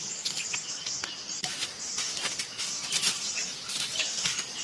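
Irregular rustling with many scattered light clicks and crackles, from dry leaf litter and the wicker basket being disturbed.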